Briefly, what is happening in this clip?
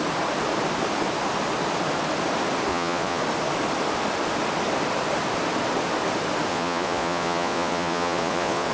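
Steady rush of fast-flowing river water, an even noise without a break.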